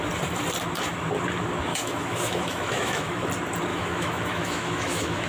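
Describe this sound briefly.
Eating at a meal: scattered clicks and knocks of utensils against a plate, with chewing, over a steady background hum.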